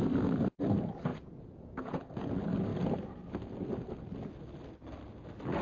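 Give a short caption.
Skateboard wheels rolling over rough pavement, picked up by a camcorder microphone.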